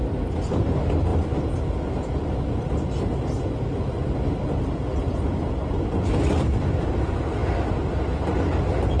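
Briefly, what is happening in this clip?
Keisei 3400 series electric train running, heard inside the passenger car by the doors.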